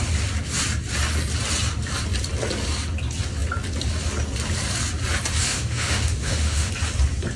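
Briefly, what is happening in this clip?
Shower water running, spattering steadily with many small irregular ticks.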